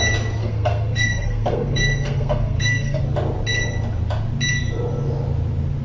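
MAADOK X1 smart lock's built-in beeper giving six short, high beeps about a second apart, one for each press of its reset button, with faint clicks between them. The presses are the button sequence that restores the lock to factory settings.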